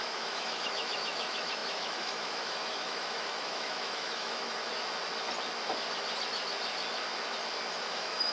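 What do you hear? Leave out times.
Steady chorus of insects, an even high drone, over a constant broad background rumble, with a few brief faint chirps or ticks scattered through it.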